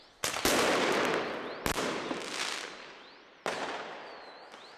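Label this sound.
fireworks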